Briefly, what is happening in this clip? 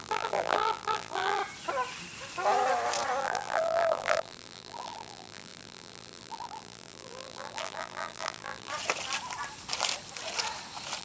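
Chickens clucking, with a rooster among them, over the steady chirping of insects.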